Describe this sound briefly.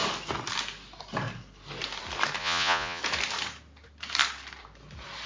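A motherboard's cardboard box being opened and the board, in its plastic anti-static bag, lifted out. The plastic crinkles and the cardboard rustles in several separate bursts, with a few light knocks.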